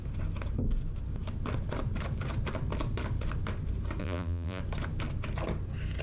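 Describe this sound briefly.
Tarot cards being shuffled by hand: long runs of quick, light card clicks, with a few louder single taps as cards are put down on the table. A low steady hum runs underneath.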